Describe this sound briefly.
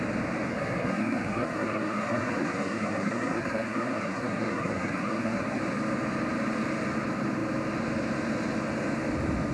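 Heavy truck engine running steadily as the lorry approaches, a continuous low drone with a thin whine over it for much of the time.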